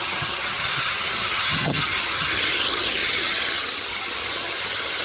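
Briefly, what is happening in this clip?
Handheld hair dryer switched on and blowing steadily while hair is blow-dried, a continuous rushing of air with irregular low rumbling gusts.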